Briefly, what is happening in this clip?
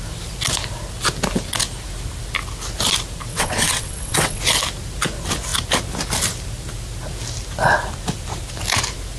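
Irregular, scattered crunches and scrapes of gloved hands digging in dry soil, grass and dead leaves to free a wild bellflower (doraji) root.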